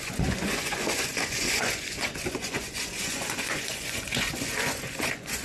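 Plastic packaging crinkling as it is unwrapped and handled, with many small irregular crackles.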